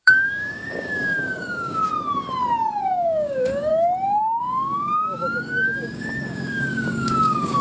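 An emergency siren starts suddenly and wails slowly, rising and falling in pitch. It sinks low about halfway through, then climbs again before falling once more, with a steady low background noise underneath.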